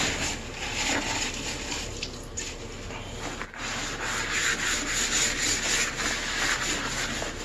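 A damp towel rubbing back and forth over the bare metal bottom panel of a computer case, wiping off rust-removal paste, with a short pause about three and a half seconds in.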